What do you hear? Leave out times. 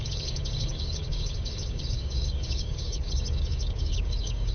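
American robin nestlings begging.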